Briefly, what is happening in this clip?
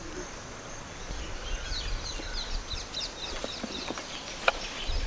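Outdoor ambience: a steady high insect drone, with several runs of rapid chirping and scattered sharp clicks over it.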